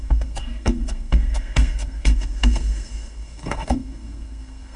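Ink pad dabbed again and again onto a large rubber stamp, a series of sharp clicks about two a second. Just before the end come a couple of louder clacks as the hinged plate of a Stamparatus stamping platform is swung closed.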